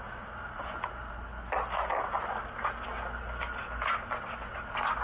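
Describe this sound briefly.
Pomeranian puppy's claws scratching and scrabbling on a quilted fabric mattress pad as it paws at a small ball, in several rapid flurries with short pauses between them.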